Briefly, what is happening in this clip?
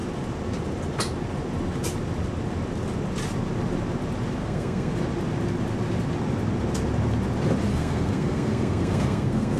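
Cabin noise of a city route bus under way.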